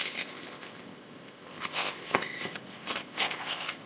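Paper leaflet and plastic snack-bag packaging crinkling as they are handled, in three short bursts: at the start, about two seconds in, and near the end.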